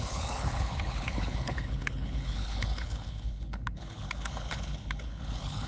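Toy RC stunt car's small electric drive motors and multi-roller wheels running on concrete as it drives off, over a steady low rumble, with a few faint clicks.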